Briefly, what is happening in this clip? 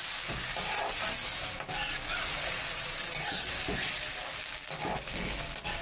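Marinated chicken and chicken liver sizzling in hot oil in a kadhai, a steady frying hiss, while a steel spoon stirs them, scraping and knocking against the pan again and again.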